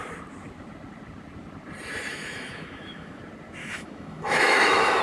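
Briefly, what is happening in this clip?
A man breathing heavily through his mouth.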